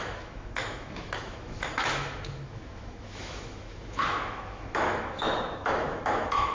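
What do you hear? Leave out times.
Table tennis rallies: the ball clicks sharply off the paddles and the table in quick back-and-forth runs of hits, with short pauses between points.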